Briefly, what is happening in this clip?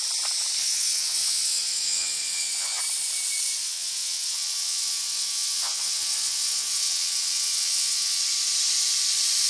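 Steady hiss of a portable propane-fired ice resurfacer's burner as it melts a thin layer of the rink surface.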